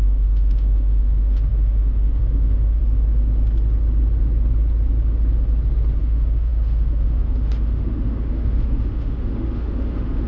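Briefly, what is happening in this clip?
Steady low road and engine rumble of a Peugeot 406 being driven, heard from inside.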